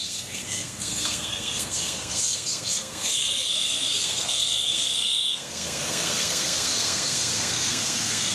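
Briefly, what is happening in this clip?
A flock of common mynas chattering and calling.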